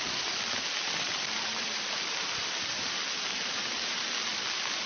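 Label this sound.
rain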